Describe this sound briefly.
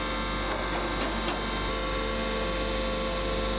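Forging machinery running: a steady mechanical hum with several held tones and no distinct hammer blows.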